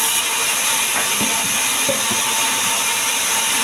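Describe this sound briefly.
Sawmill band saw running and cutting through a log, a steady high hiss with a thin steady whine under it and an occasional faint knock.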